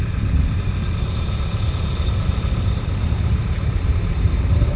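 Steady low rumble and faint whine of the Gulfstream G650's twin Rolls-Royce BR725 turbofans as the jet rolls out after touchdown. Wind buffets the microphone in gusts near the end.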